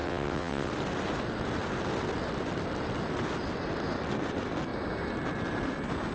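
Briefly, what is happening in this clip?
Steady rush of air over the onboard camera of a Bixler foam RC plane in flight, with the faint, slightly wavering whine of its electric pusher motor and propeller.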